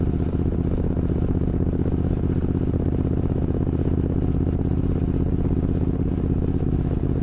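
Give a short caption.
Triumph Speed Twin 1200's parallel-twin engine running at steady revs while riding.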